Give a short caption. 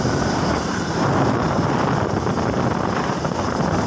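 Wind buffeting the microphone on a moving motorcycle, with the bike's engine running underneath in a steady rush of noise.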